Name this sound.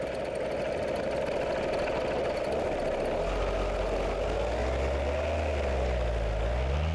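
vehicle engine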